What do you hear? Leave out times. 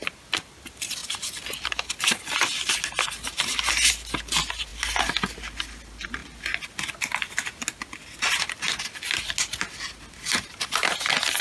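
A large sheet of wrapping paper rustling and crackling as it is folded by hand and pressed and creased flat against a tabletop, with irregular sharp crinkles and soft slides.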